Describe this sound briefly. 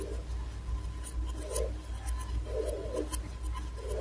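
A small red metal fan running, very faint.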